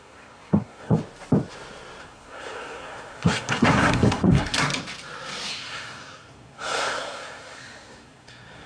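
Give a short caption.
Knocking on a door in sets of three quick knocks.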